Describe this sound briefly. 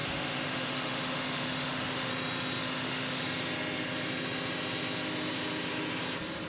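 Steady engine-driven drone of a Carbon Robotics G2 laser weeder at work, with several steady held tones.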